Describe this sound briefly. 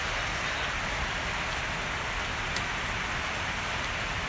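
A steady, even hiss that holds unchanged throughout, with no distinct events in it.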